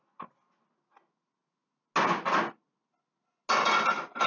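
Metal saucepan and cookware clattering against the gas stove: a few light knocks, then two louder clatters lasting about half a second and a second, with a faint metallic ring in the second.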